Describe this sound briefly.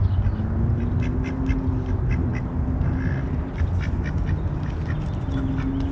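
Mallard ducks quacking now and then over a low steady rumble.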